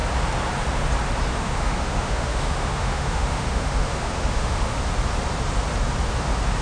Cerje, Miren, Slovenia - Wind
Wind.
Recorded with Sound Devices MixPre3 II and LOM Uši Pro, AB Stereo Mic Technique, 40cm apart.